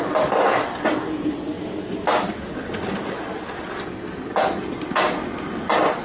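OO-gauge model steam locomotives and wagons running on a model railway layout: a faint steady motor hum with sharp, irregular clicks and clacks from the wheels and couplings on the track.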